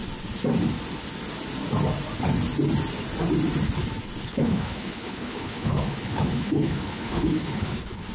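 N95 folding-mask production line running, its machine cycle repeating about every two seconds with air hiss and knocks, over a thin, very high-pitched whine that breaks off every couple of seconds.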